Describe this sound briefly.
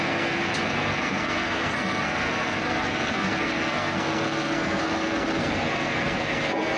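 Five-roller sugarcane crushing mill with its cane carrier running, crushing cane: a steady, dense mechanical noise with a faint hum, at an even level throughout.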